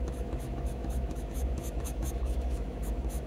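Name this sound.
colour pencil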